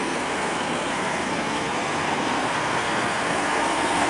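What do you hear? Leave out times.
Single-deck buses pulling through a bus station and passing close: engines running and tyres hissing on the wet road, with a few short sharp air hisses.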